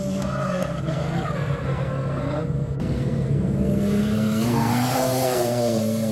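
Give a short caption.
Drift cars on a circuit.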